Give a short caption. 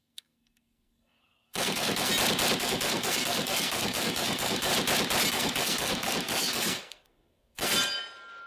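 Krebs Custom AC-15 AK-47 pistol firing on full auto.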